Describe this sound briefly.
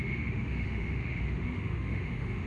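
Running noise of an N700S Shinkansen heard inside the passenger cabin: a steady low rumble and hiss, with a thin high whine that drifts slightly up and down in pitch.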